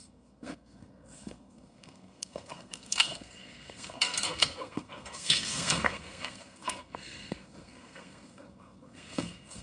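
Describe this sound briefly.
Husky puppy panting and snuffling at a baby gate, with scattered clicks of her teeth and paws against the gate.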